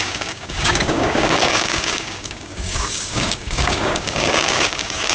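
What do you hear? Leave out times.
Dyed gym chalk being crushed and crumbled by hand: crunchy, crackling squeezes of broken chunks and powder, rising and falling in several swells.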